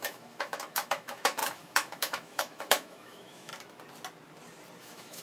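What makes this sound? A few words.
PVC pipe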